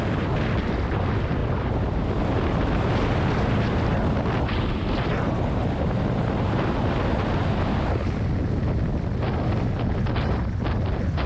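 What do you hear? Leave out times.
Riding motorcycle heard through wind buffeting the microphone, with engine and road noise underneath at a steady level.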